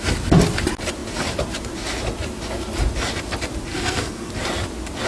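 Plastic threaded coupling of a corrugated sink overflow hose being twisted loose by a gloved hand: faint rubbing and small clicks, with one sharper knock about half a second in.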